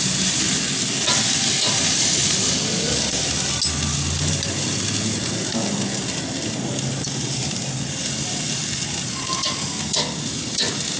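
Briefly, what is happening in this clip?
Marinated beef picanha pieces sizzling faintly over direct charcoal heat on a Weber kettle grill grate, with scattered sharp clicks of metal tongs against the grate as more pieces are laid on.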